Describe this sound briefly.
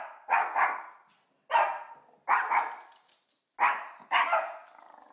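A small terrier barking over and over.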